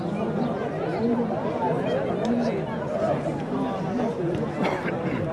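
Chatter of several voices talking and calling out at once, with a short sharp knock about four and a half seconds in and a loud shout at the very end.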